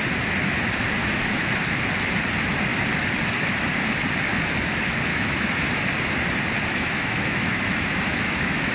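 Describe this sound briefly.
Shallow river running fast over a cobble bed, water rushing and splashing through small rapids in a steady, even hiss.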